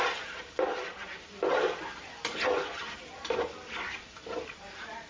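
Spatula stirring and scraping diced chicken around a frying pan, about one stroke a second, with a few sharp clacks of the utensil on the pan. The chicken sizzles underneath.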